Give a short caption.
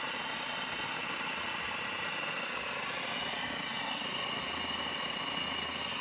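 Pressure washer running steadily, its wand spraying water against a lawn mower's engine and deck: a steady hiss of spray with high, even tones from the machine.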